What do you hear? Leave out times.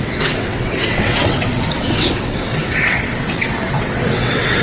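Close-up eating sounds: wet chewing and mouth noises, with scattered small clicks and scrapes of fingers on a stainless steel plate.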